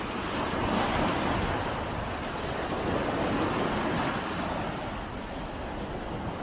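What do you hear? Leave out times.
Small waves breaking and washing up a sandy beach in a steady rush of surf, swelling and easing as each wave comes in.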